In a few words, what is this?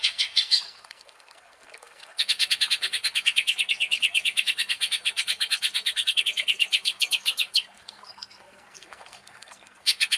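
leafbird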